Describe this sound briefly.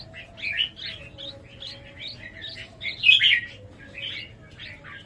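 Red-whiskered bulbuls at the nest while the parents feed the nestlings: a steady run of rapid, high chirps.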